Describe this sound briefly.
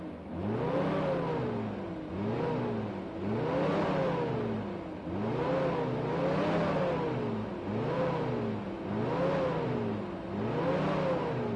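1967 MG Midget's BMC A-series four-cylinder engine, heard from outside the car, revved over and over.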